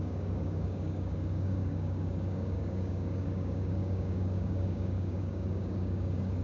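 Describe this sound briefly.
Cabin noise inside a Cessna 208B Grand Caravan in flight: its single Pratt & Whitney PT6A turboprop engine and propeller running steadily.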